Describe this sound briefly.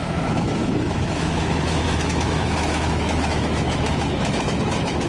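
Express passenger train of ICF coaches behind a WCAM2 electric locomotive rolling past close by at speed. The wheels clatter over the rail joints in a fast, continuous clickety-clack over a heavy rumble.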